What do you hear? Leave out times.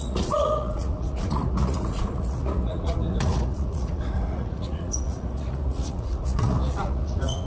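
A basketball bouncing on a concrete court.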